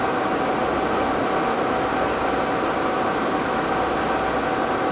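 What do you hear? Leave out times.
Fire engines' engines and pumps running steadily under load as they supply the hose streams: a loud, unchanging machine noise with several held tones.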